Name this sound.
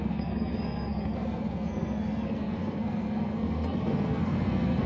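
bus engine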